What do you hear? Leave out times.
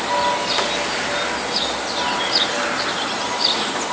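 Small songbirds chirping.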